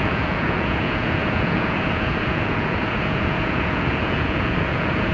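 Steady rush of wind and propeller noise from an FPV plane in fast, low flight, with a faint constant whine from its brushless motor and 8-inch propeller.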